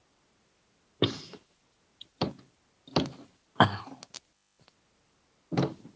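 Cloth duster wiping a whiteboard: about six short, faint rubbing strokes with silence between.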